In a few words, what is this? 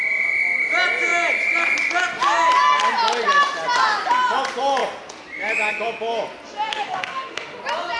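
whistle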